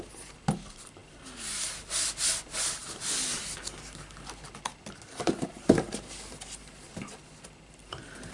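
Hands handling a cardstock box: a few light knocks of card on the work surface near the start and again about five and a half seconds in, with card sliding and rubbing against card and hands in between.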